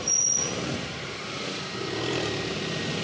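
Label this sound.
motorcycle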